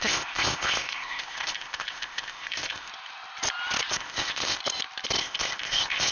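Cordless drill driving screws through flat metal mending plates into 2x4 boards: a run of sharp clicks, coming faster from about halfway through, with brief whines of the drill motor.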